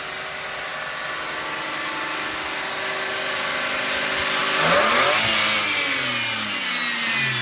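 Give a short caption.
BMW 335i's turbocharged straight-six running during an engine carbon clean with the cleaning gas fed into its intake.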